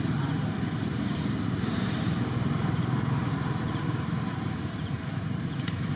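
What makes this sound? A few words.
ambient noise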